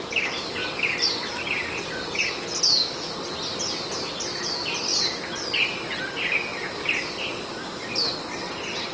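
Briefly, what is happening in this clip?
A group of white-eyes calling together: many short, bright, high chirps and twitters overlapping in quick succession.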